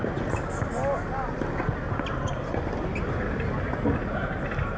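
A tennis ball bounced several times on a hard court by the server before serving: short, sharp knocks at an uneven pace, over steady outdoor background noise.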